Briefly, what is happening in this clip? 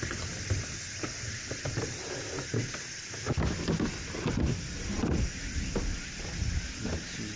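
Plastic harvest crates of pears being set down and shifted on a kei truck's bed: scattered knocks and thuds.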